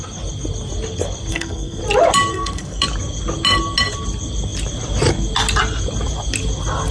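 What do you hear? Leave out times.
Night insects trilling steadily in two high tones.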